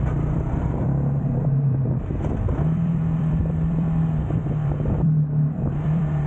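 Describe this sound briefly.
Yamaha MT motorcycle engine and exhaust heard from the rider's seat while cruising, holding a fairly steady pitch with small changes.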